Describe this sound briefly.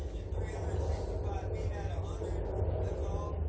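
Wind buffeting the microphone of a SlingShot ride's onboard camera as a steady low rumble while the capsule flies through the air, with the riders' voices and laughter over it.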